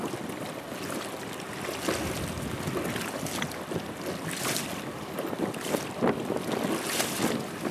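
Wind gusting on the microphone, strongest a few times in the second half, over the steady low rumble of a Sea-Doo personal watercraft running slowly on choppy water.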